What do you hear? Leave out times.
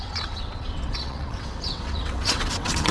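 Cats eating wet cat food from plastic tubs close by.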